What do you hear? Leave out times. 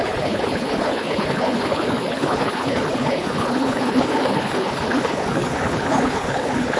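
Small forest stream flowing over rocks: a steady rush of running water.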